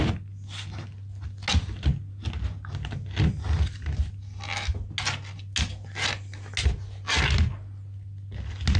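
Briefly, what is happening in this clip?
Teething rough collie puppy gnawing a big hide chew bone: irregular crunches, scrapes and knocks as the bone shifts against a wooden floor.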